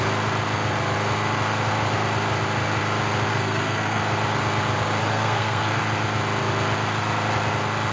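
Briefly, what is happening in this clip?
Four-cylinder motorcycle engine idling steadily while its carburetors are being synchronized.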